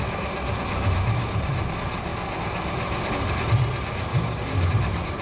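Low, steady engine rumble of motor traffic close by, swelling and easing every second or so.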